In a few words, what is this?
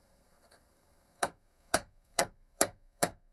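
hammer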